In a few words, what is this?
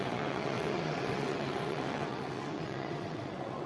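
crowd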